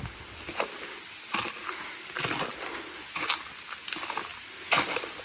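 Footsteps of a person walking, a louder step about every second, over a faint steady hiss.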